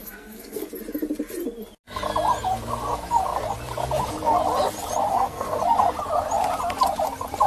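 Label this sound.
pigeon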